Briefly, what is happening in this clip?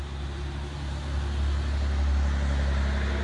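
A motor vehicle passing by.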